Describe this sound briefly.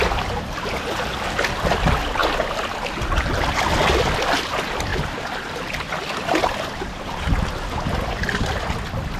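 Small lake waves lapping and splashing against a rocky shoreline.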